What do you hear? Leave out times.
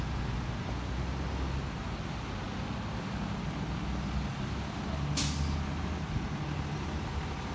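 Fire engine's diesel engine running with a steady low rumble.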